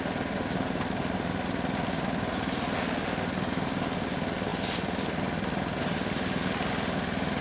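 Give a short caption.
A small engine running steadily at an even speed.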